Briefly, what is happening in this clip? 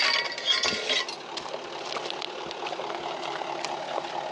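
A vehicle engine idling steadily under scattered clicks.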